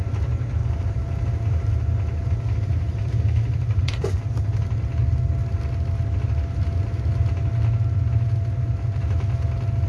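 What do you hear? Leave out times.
Airliner cabin noise while the plane taxis on the ground: a steady low rumble from the jet engines and wheels, with a faint steady engine whine above it.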